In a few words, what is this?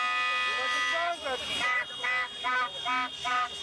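vehicle horn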